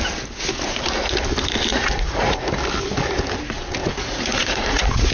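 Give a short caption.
Footsteps on a rocky mountain trail: a hiker's boots scraping and clicking irregularly on rock.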